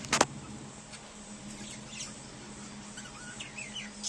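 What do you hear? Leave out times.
Peach-faced lovebirds chirping in short high bursts, three clusters of calls, over a steady low hum, with two sharp clicks in between.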